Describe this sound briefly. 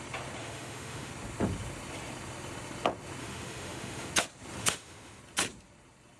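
Pneumatic framing nailer firing nails into lumber: about a dozen sharp shots, singly and in quick pairs.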